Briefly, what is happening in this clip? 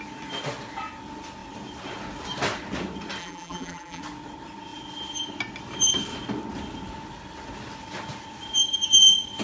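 Semi-automatic chikki cutting machine running.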